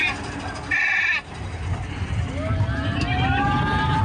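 Roller coaster mine train rumbling along its track, with riders giving two short high-pitched screams, one at the start and one about a second in, then drawn-out rising cries.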